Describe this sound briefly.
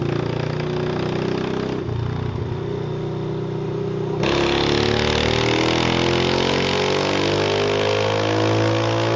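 Small single-cylinder engine of a Chinese youth four-wheeler doing a pull on a chassis dyno.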